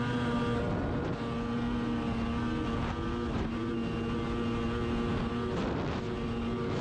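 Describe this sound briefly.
Snowmobile engine running under throttle.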